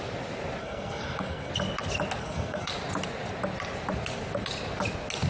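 Table tennis rally: the plastic ball clicking sharply off the paddles and table, several hits a second, starting about a second in after a stretch of low hall noise while the serve is prepared.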